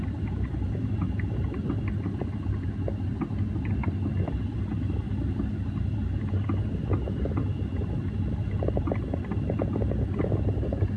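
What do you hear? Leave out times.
Magnetic stirrer running with a steady low hum and a faint high tone.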